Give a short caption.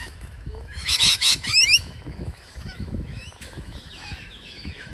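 Rainbow lorikeets screeching.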